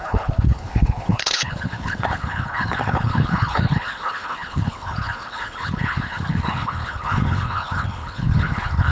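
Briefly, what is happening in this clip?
A large flock of geese calling in flight: many overlapping honks at once.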